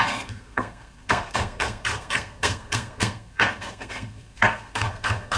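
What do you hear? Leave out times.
Chef's knife slicing red pepper into strips on a white plastic chopping board.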